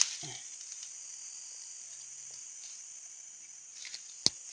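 Steady high-pitched insect chorus, with a few sharp clicks of handling just after the start and one sharper click near the end.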